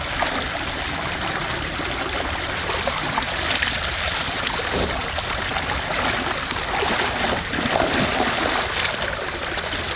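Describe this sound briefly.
Creek water rushing and gurgling through a gap pulled open in a beaver dam, with splashing as wet leaves and debris are dragged out of the flow.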